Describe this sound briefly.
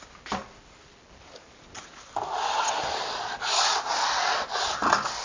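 Rubbing strokes over RSS sheet membrane bedded in thinset on a foam shower pan, pressing it flat and working out air bubbles.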